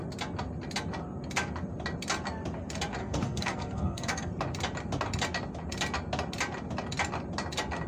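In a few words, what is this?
hand tools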